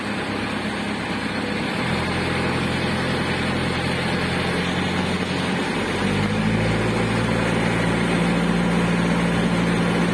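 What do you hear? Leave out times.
Engine of a bamboo outrigger boat running steadily under way, a loud low drone with water and wind noise over it.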